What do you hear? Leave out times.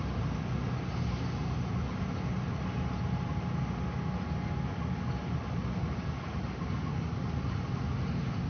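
Diesel engine of a CC 201 diesel-electric locomotive running as it shunts a rake of freight wagons.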